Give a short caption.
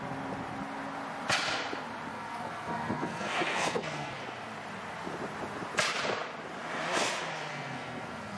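A BMW's engine being revved over and over while rolling slowly, each rev ending in a burst of loud exhaust pops and crackles, about six bursts in all.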